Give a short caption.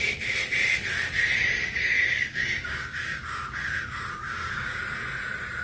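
A person breathing deeply: a short breath.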